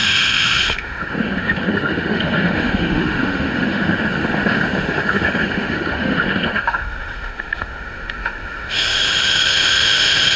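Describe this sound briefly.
Scuba diver breathing underwater through a regulator, heard from inside the water.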